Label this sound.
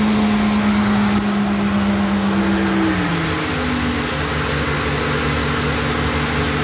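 compressor engine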